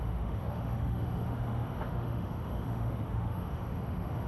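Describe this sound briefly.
Steady city road traffic: a continuous low rumble and hiss of passing vehicles.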